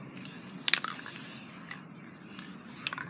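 Aerosol spray-paint can spraying in a steady hiss, with a couple of sharp clicks, cutting off just before the end.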